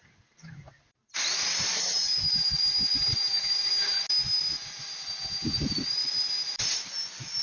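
Angle grinder with an orange polishing pad buffing a knife handle: a steady high whine that starts abruptly about a second in, with uneven low knocks as the pad bears on the work. Before it, faint rubbing of a cloth wiping the handle.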